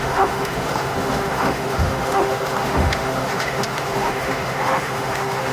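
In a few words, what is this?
puppy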